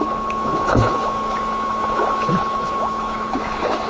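Water splashing in a shallow, muddy fish pond as a fish is grabbed by hand, with scattered small splashes and one louder thump about a second in.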